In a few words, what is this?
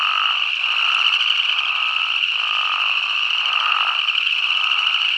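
toad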